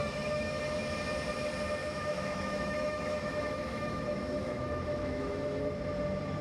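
Electric locomotive's traction converters whining, several steady tones held over the rumble of wheels on rail, as the locomotive pulls away under power.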